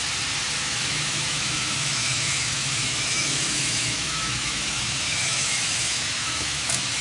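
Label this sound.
hiss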